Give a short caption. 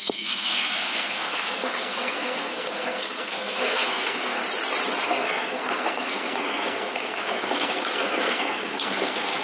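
Cubes of boiled potato dropped into hot oil in a kadai, setting off a loud, fizzing deep-fry sizzle with many small pops that slowly settles.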